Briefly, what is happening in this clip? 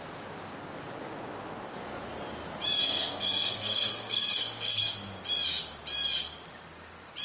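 A bird calling repeatedly.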